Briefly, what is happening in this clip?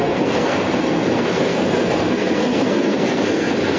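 Freight cars of a long mixed train rolling past close by: a steady, loud rumble of steel wheels on the rails that does not change, with a few faint clacks scattered through it.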